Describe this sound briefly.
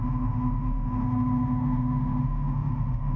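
Motorboat engine running steadily at speed under the load of towing a tube, with the rush of water in the wake.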